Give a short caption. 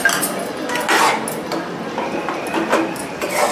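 Steel spoon stirring and scraping chicken keema in a metal kadai, clinking against the pan in irregular strokes.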